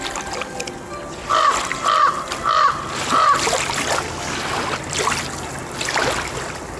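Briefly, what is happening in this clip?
Crow cawing.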